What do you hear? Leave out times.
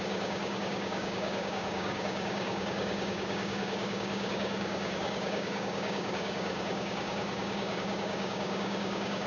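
A steady engine-like hum that runs on without change, with a crowd of people chattering underneath.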